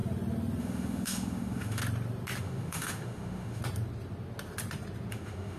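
Plastic snap clips of an Acer netbook's case clicking loose one after another as the cover is pried off the chassis. About ten sharp, uneven clicks, the loudest about a second in.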